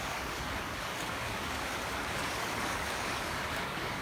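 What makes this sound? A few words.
ocean waves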